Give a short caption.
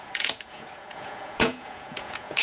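Axe blows into a dead, dry ash log during hewing.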